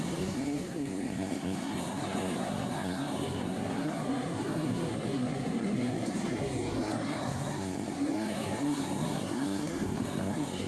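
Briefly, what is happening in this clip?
Several racing go-kart engines running hard together, a steady buzz whose pitch wavers a little as the karts go round.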